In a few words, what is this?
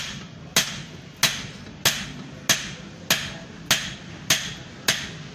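blacksmith hammer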